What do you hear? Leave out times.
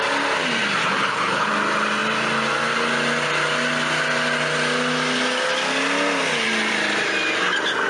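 Muscle-car engines revving hard and repeatedly during burnouts, the pitch rising and falling over the steady screech and hiss of spinning rear tyres on asphalt. Several cars take their turn in succession, with abrupt changes where one burnout gives way to the next.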